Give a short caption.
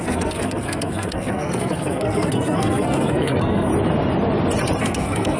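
Automatic pearl-setting machine running, its punching head clicking over and over as it fixes small pearls onto lace, over a steady background din.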